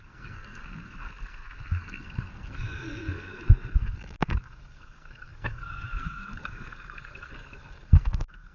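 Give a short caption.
Water heard underwater through an action camera's waterproof housing while snorkelling: a muffled, gurgling wash with a faint steady whine behind it, broken by several sharp knocks on the housing.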